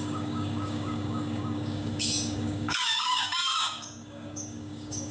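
Male green junglefowl crowing once about two and a half seconds in: a short, high, two-part crow. Small birds chirp faintly in the background.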